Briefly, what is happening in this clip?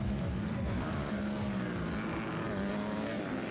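Motocross dirt bike engines racing along a dirt track, with more than one bike at once. The engine note rises and falls repeatedly as the riders open and close the throttle going past.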